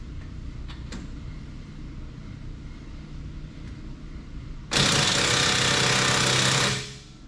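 Impact wrench hammering in a loud burst of about two seconds, starting about four and a half seconds in, then a second short burst near the end, as it breaks loose the bolts holding a planter's closing wheels.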